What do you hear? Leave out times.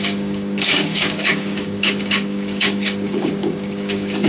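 Eiki Elf 16mm sound projector humming steadily.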